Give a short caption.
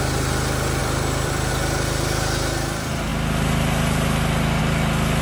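Woodland Mills HM126 portable bandsaw mill running under power: its small gas engine runs at a steady high speed while the band blade cuts lengthwise through a used utility pole.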